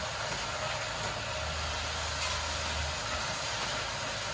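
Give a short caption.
Vibratory bowl feeder of an automatic lotion pump assembly machine running over steady machine hiss, its low hum cutting in and out.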